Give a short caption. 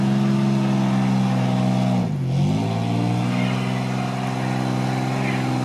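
Car engine revving hard and held at high revs while the drive wheels spin in deep snow as the car tries to pull out.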